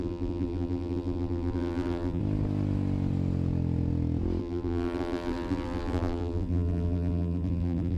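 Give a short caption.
Husqvarna 630 supermoto's single-cylinder engine through FF By Fresco slip-on exhausts with the dB killer removed, running under way: the revs rise and fall again and again as it accelerates and slows. A few short bursts of noise break through the engine sound.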